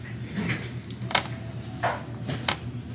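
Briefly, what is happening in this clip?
A few sharp clicks and taps of small objects being handled on a counter, over a steady low hum.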